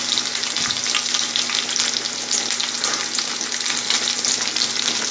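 Food sautéing in a hot pan: a steady sizzle with many small crackles and pops.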